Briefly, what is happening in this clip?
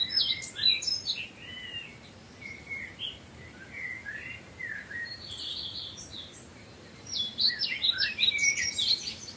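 A songbird singing at dusk.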